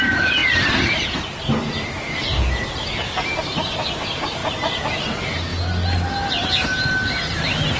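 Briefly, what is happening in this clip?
Songbirds calling and whistling outdoors.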